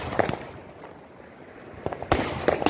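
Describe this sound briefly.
Pandyan Fireworks 'Zomato' 30-shot sky-shot cake firing.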